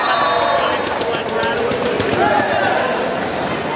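Spectators in an indoor volleyball hall shouting and cheering, many voices at once, with a rapid run of sharp clacks of clapping or hand clappers from about a second in. A thin high whistle-like tone sounds briefly at the very start.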